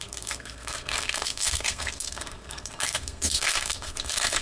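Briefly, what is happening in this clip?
Plastic and foil wrappers of Vertex football card packs crinkling and tearing as the hobby box is opened and the packs ripped.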